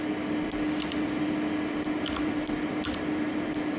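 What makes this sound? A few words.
computer mouse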